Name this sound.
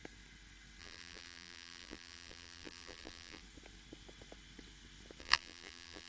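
hum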